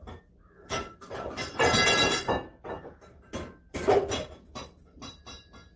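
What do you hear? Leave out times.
Metal parts clinking and knocking as they are handled and shifted about on a workbench, some with a short ringing clink.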